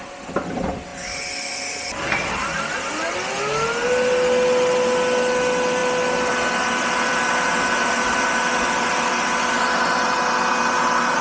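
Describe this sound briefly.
A few clicks.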